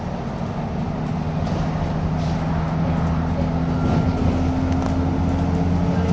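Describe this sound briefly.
Bus engine and road noise heard from inside the cabin, with scattered rattles.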